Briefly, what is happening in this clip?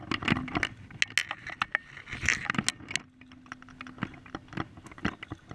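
Handling noise on a body-worn camera: rubber waders and clothing rubbing and scraping, with dense clicks, knocks and rattles of gear while walking down a riverbank.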